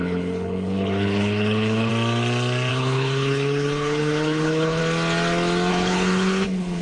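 2016 Chevy Cruze's four-cylinder engine and resonator-delete exhaust, which dumps out under the car with the catalytic converter still in place, heard from inside the cabin while accelerating. Its pitch climbs slowly in one long pull, then falls sharply near the end.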